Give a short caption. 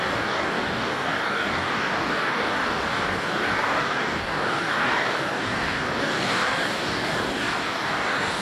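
Electric motor and propeller of an FPV Raptor model plane whining high and steady, heard from the onboard camera over a rush of wind.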